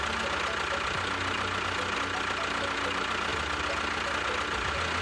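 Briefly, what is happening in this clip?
A small motor running steadily, with a constant high whine over a low clattering rumble.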